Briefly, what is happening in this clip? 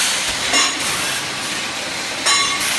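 Plastic cup forming machine running.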